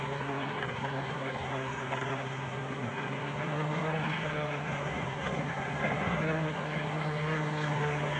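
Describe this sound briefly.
Jeep off-roader's engine running steadily while it is winched up a steep slope.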